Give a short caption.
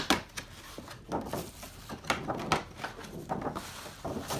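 Bubble wrap and plastic packaging crinkling and crackling as hands unwrap a tin, in irregular bursts with sharp clicks.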